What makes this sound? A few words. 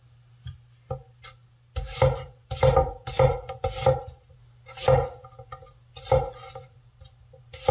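knife chopping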